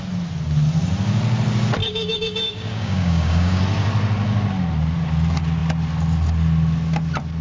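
Car engine running, its pitch rising and falling, with a car horn sounded in a short quick burst of toots about one and a half seconds in. A few sharp clicks follow later.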